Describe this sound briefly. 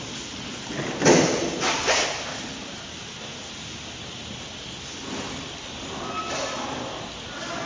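Scattered metal clinks and knocks as the engine's front cover and its bolts are fitted by hand.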